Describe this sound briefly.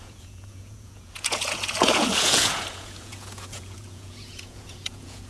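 A hooked gar thrashes at the surface beside the kayak.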